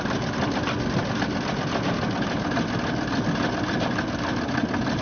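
Franklin air-cooled inline six-cylinder engine idling steadily, with a fast, even mechanical clatter.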